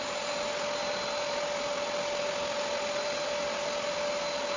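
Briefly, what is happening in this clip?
Bissell SpotClean Pro upholstery extractor's motor running steadily: one high, even hum over a hiss.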